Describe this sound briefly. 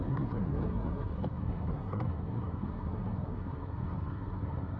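2010 Triumph Bonneville T100's parallel-twin engine pulling away and accelerating.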